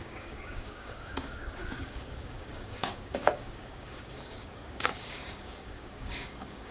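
Stiff cardboard board books being handled: slid out of their cardboard slipcase and set down on a table, giving a handful of sharp knocks and light scrapes over a low steady hum.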